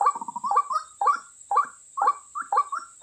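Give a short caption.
White-breasted waterhen (ruak-ruak) calling.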